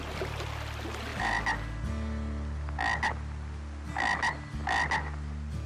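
White's tree frog croaking: four short croaks, each in two quick parts, at uneven intervals, over a low steady drone.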